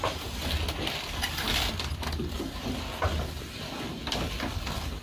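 Wooden running gear of a windmill turning: a lantern pinion meshing with a wooden cog wheel, a steady low rumble with irregular knocks and creaks as the teeth engage. The mill is running without grinding.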